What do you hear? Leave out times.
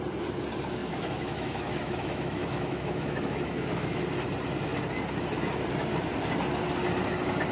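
Truck-mounted borewell drilling rig running steadily while drilling a tubewell, with drilling mud being circulated out of the hole.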